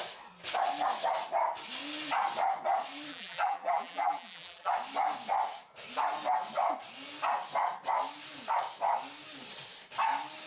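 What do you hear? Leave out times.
A pug barking over and over at a running coffee grinder. The grinder's whirr starts as a few short bursts.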